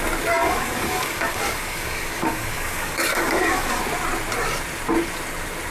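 Pieces of country chicken frying in an aluminium pressure cooker while a ladle stirs them, knocking and scraping against the pan at irregular intervals; the loudest knock comes about two and a half seconds in.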